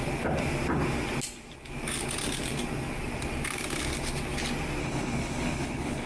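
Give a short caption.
Vegetable peeler shaving thin strips off a black radish, skin on.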